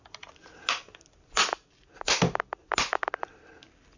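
Sharp plastic clicks and knocks from a graphing calculator being worked out of its hard slide-on cover: four or five distinct snaps, with a run of lighter ticks about three seconds in.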